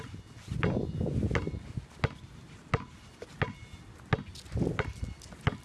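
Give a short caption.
A glow-in-the-dark rubber basketball dribbled on an asphalt driveway.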